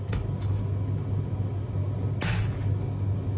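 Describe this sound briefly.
Thin plastic sealing film on a cup of iced milk tea crinkling and clicking as a straw is jabbed at it again and again without piercing it. There are a few sharp clicks.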